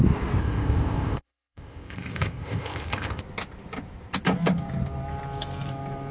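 Low rumbling handling noise, then after a cut, car keys clicking and jangling at the ignition of a Mercedes-Benz W114. About four and a half seconds in, a steady electrical hum comes on as the ignition is switched on, before the engine starts.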